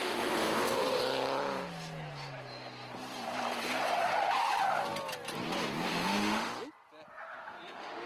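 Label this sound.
rally car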